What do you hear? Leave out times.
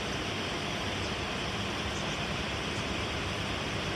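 City buses running with a steady low engine hum over a constant wash of rain and wet-road noise.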